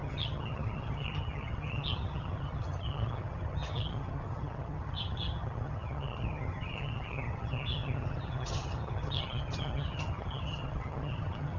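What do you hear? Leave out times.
Small birds chirping and twittering over and over, in many short, quick calls, over a steady low rumble.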